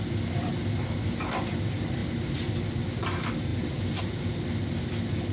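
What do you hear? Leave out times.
Steady low machine hum in a workshop.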